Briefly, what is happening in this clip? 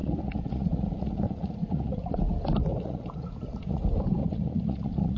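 Muffled water sound picked up by an action camera held underwater.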